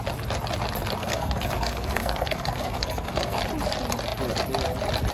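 Many horses' hooves clattering quickly and irregularly on the road as a column of mounted cavalry trots past, over a steady hubbub of the watching crowd.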